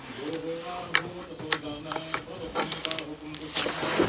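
Purple cloud slime being squeezed and pressed by hand on a wooden tabletop, giving faint scattered little clicks and squishes.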